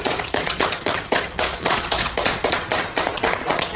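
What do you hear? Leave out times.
Audience applauding: many hands clapping quickly and unevenly.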